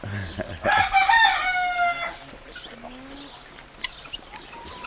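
A rooster crowing once, a single drawn-out call of about a second and a half that drops slightly in pitch at the end.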